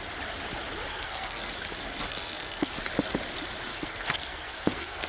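Spinning reel ticking in quick runs of fine clicks, with a few sharper single clicks, while a hooked trout is being played on a light drag.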